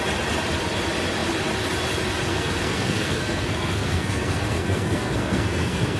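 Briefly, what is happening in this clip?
A CSX mixed freight train's cars, covered hoppers among them, rolling past on the rails: a steady rumble and clatter of steel wheels on the track that swells and eases a little as the cars go by.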